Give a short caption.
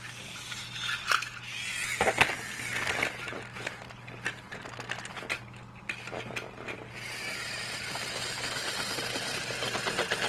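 Motorized Trackmaster toy train running along plastic track: a steady small-motor whir with clicking and rattling from the wheels and wagons.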